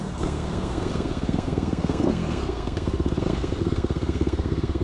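Honda CRF250RX dirt bike's single-cylinder four-stroke engine running close up, a rapid, even pulsing as the bike rides up a dirt trail.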